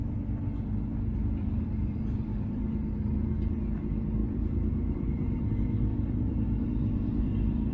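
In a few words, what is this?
engine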